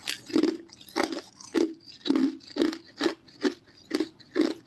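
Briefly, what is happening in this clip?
Hard clear ice being bitten and chewed.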